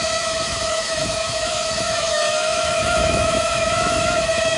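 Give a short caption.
DJI FPV quadcopter drone hovering close by, its propellers giving a steady high whine over a rushing of prop wash.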